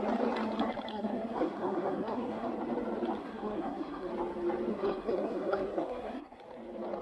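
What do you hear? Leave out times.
Hard wheels of a rolling suitcase clattering over hard flooring and the ridged tread of a moving walkway, a continuous rattle with small clicks.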